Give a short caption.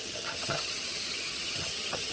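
Marinated fajita meat sizzling steadily as it cooks on a hot surface.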